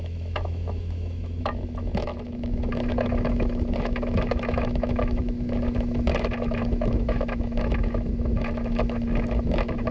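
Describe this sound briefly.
Boat's outboard motor running the boat at speed.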